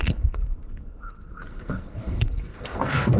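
Close-up handling of a freshly caught bluegill and a worm-baited hook right at the microphone: scattered clicks and rustles, with a louder rough rustling stretch about three seconds in. A bird calls in the background.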